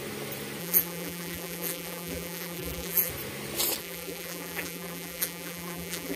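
Mouth sounds of eating rice and curry by hand: chewing, with a few sharp lip smacks and finger-licking clicks, over a faint steady hum.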